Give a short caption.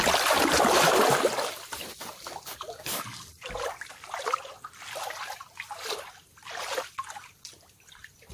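Oars dipping and splashing as a small rowboat is rowed, irregular splashes with water sloshing against the hull.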